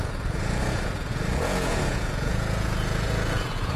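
BMW G 310 RR motorcycle's single-cylinder engine idling steadily, just restarted, with the bike standing still.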